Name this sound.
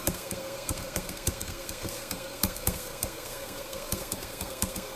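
stylus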